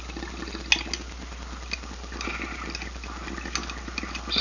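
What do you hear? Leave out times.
Water bubbling steadily through a glass dab rig as a dab is inhaled through it, over a steady low hum.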